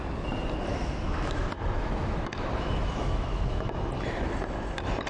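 Plastic rungs of an agility ladder clicking and scraping on a wooden floor as it is pulled straight by hand, a handful of sharp clicks over a steady loud rumbling noise.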